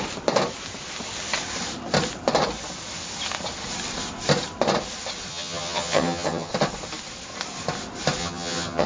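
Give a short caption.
Noodles sizzling in a wok over a gas flame while a metal ladle stirs them, clacking and scraping against the wok at irregular intervals.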